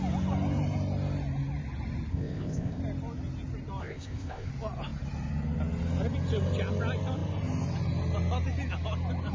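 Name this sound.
car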